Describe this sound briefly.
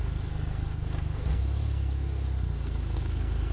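Volkswagen Golf Mk6 R's turbocharged 2.0-litre four-cylinder with an APR Stage 2+ tune, heard at the exhaust as a steady low drone while the car rolls along at low speed.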